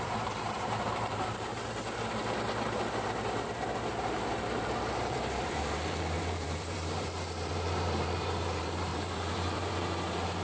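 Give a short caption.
Tractor engine running steadily while its rotary disc mower cuts tall, dense grass.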